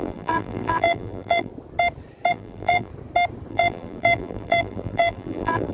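Paragliding variometer beeping steadily, about two short beeps a second, signalling the glider is climbing in a thermal; the tone drops lower in the middle and rises again near the end. Wind rumbles on the microphone underneath.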